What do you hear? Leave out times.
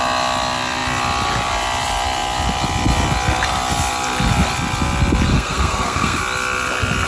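A small engine running with a buzzing tone.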